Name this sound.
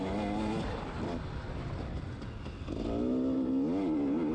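motorcycle engine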